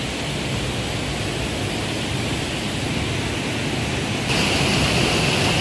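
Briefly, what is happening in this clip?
Steady rushing of the Düden waterfall's water flowing and cascading.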